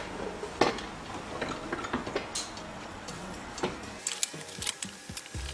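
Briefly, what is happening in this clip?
Irregular sharp metallic clicks and clinks of hand tools and engine parts being handled during reassembly of a Jaguar E-type's engine.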